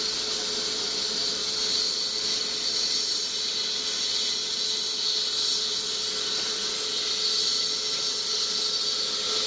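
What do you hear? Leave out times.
Air-ambulance helicopter's turbine engines running steadily: an even whine over a constant hiss, with no change in pitch.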